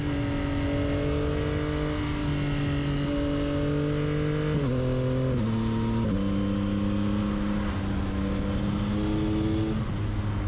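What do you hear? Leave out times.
A 2022 Yamaha XSR900's inline-three engine on its stock exhaust, heard from the rider's helmet.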